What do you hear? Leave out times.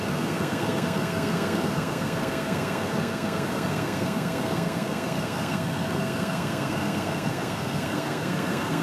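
Helicopter engine and rotor noise heard inside the cabin in flight: a loud, steady drone with a few constant high-pitched tones running over it.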